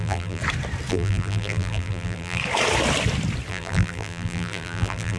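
Wind buffeting the microphone over water lapping against a boat's hull. About two and a half seconds in comes a brief rush of noise, the loudest sound, followed by a sharp knock about a second later.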